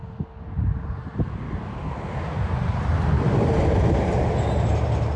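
TasRail DQ-class diesel-electric locomotives hauling an empty ore train. The diesel engines rumble and the wheels clatter on the rails, with a few sharp clicks, growing louder to a peak about three and a half seconds in as the train draws near.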